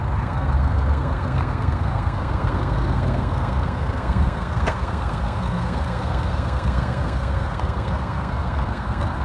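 Renault Clio Gordini's engine idling steadily, heard from outside the car, with a light click about halfway through.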